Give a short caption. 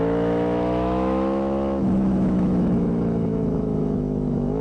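Honda VFR800 Interceptor's V4 engine through a Two Brothers Racing exhaust, accelerating and backing off again and again.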